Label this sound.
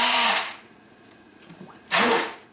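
stick blender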